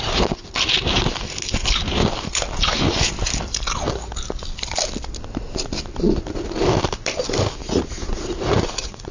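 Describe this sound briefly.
Shaved ice being bitten and chewed close to the microphone: a steady run of sharp, irregular crunches.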